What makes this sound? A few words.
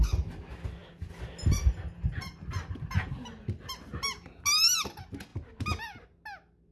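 squeaky toy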